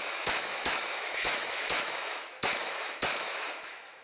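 Glock 19 9mm pistol fired in a fast string: about seven shots roughly half a second apart, spacing out a little toward the end.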